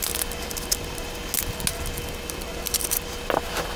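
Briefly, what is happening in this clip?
Scattered sharp clicks and light knocks of a Glock 22 pistol being handled for disassembly: slide and polymer frame worked in the hands, and small steel pins and parts set down on concrete. A faint steady hum runs underneath.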